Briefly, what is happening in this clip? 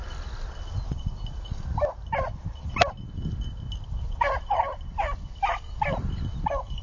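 Rabbit hounds baying while running a rabbit's trail.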